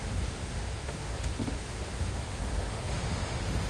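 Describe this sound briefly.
Steady low rumble of wind buffeting the microphone.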